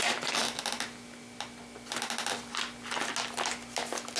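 Plastic soft-bait packaging crinkling and clicking as it is handled. A burst comes at the start, then a pause, then a quick run of clicks over the last two and a half seconds.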